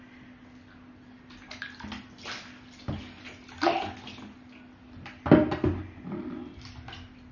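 Water splashing and sloshing in a baby's bath as an infant is washed by hand, in irregular bursts, loudest about four and five and a half seconds in.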